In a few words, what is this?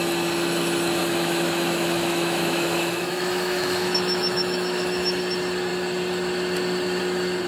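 lathe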